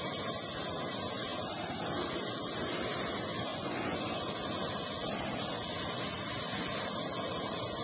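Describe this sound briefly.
Gas brazing torch flame hissing steadily as it heats a brass adapter and copper pipe joint, preheating both to red heat for silver brazing.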